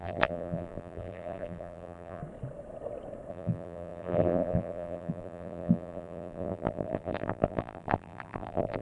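Muffled underwater sound picked up by an action camera in its waterproof housing: a steady hum with a few short low blips about halfway through, then a quick run of sharp clicks near the end.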